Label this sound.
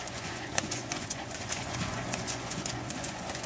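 horse hooves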